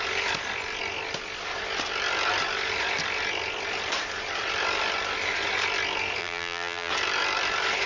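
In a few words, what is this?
power tool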